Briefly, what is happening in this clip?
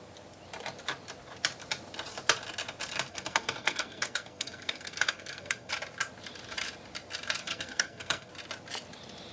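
Small Phillips screwdriver driving screws into a 2.5-inch SSD's metal mounting bracket: spells of rapid light clicking and metal scraping, four bursts with short quiet gaps between them.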